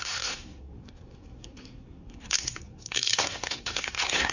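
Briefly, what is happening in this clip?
Plastic wrapping of an L.O.L. Surprise ball crinkling and tearing as a layer is peeled off.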